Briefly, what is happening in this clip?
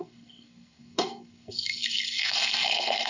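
Water poured through a wire-mesh kitchen strainer into a pot, splashing.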